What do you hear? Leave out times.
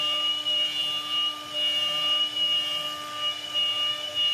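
CNC router spindle running with a steady high-pitched whine while its bit carves a floral relief into wood, the hiss of cutting rising and falling as the bit moves through the cut.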